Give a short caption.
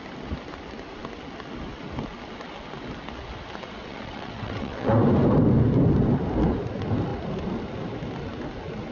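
Steady rushing noise of a muddy flash-flood torrent pouring down a mountain valley.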